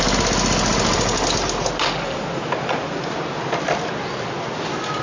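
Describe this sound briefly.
A small motorcycle engine idling with a fast, even chugging.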